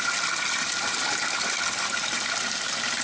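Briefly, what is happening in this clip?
Water running through a clear-PVC bell siphon in a small flood-and-drain grow bed as it cycles.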